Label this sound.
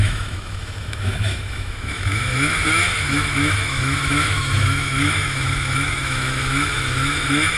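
snowmobile engine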